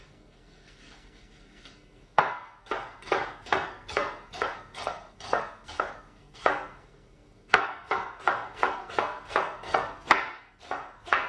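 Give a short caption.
Kitchen knife chopping an onion finely on a wooden chopping board.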